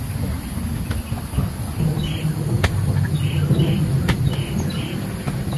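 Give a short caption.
Riverside jungle ambience.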